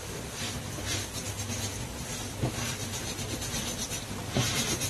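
Pastel pencil scratching over textured watercolour paper in quick, faint repeated strokes.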